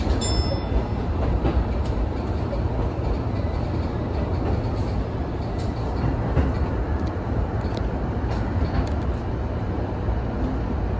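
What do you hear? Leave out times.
Electric commuter train heard from inside, behind the driver's cab, rolling slowly along a station platform to its stop: a steady low rumble of wheels and running gear with a few faint clicks.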